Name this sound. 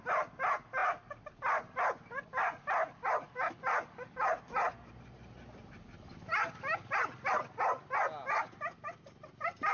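dog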